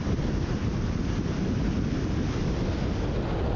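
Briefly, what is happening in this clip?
Steady wind rushing over a GoPro's microphone as a snowboard slides fast down a groomed run, with the hiss of the board on the snow mixed in.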